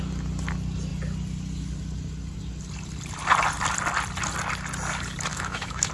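Water splashing and sloshing in a bowl as hands rinse and knead dried apricots, becoming louder about three and a half seconds in, over a steady low hum.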